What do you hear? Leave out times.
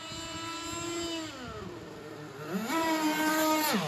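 Fast radio-controlled model boat's internal-combustion engine running flat out, a steady high-pitched buzz.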